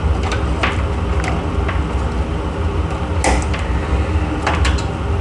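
Power-supply cables and plastic connectors being handled inside a crowded PC case: light rustling and scattered clicks, with one sharper click about three and a half seconds in, over a steady low hum.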